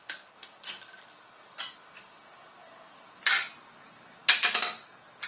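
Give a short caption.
Spent brass rifle cartridge cases dropping one by one through a homemade annealer's feeder and wheel and landing on the floor.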